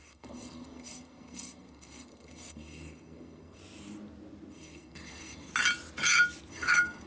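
Paintbrush bristles scrubbing a coating onto a cast-iron vise body, soft scratchy strokes about two a second. Near the end come three sharp ringing metal clinks, the loudest sounds.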